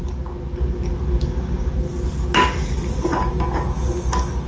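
A center punch ticking against the hardened steel of a starter's Bendix drive: one sharp metallic tick about two and a half seconds in, then several fainter ticks. The steel is too hard for the punch to take much of a mark.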